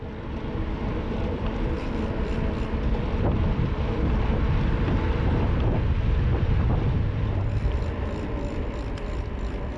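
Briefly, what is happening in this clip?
Wind buffeting the microphone of a handlebar-mounted camera on a moving bicycle, with a continuous low rumble. Spells of rapid clicking or rattling come from the bike.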